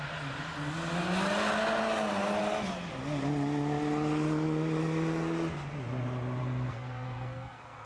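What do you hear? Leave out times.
Opel Corsa's C20XE 2.0-litre 16-valve four-cylinder engine driven hard, its pitch rising and falling repeatedly through gear changes and corners.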